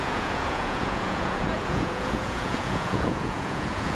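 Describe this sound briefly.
Steady hum of city road traffic, cars and buses passing on a nearby street.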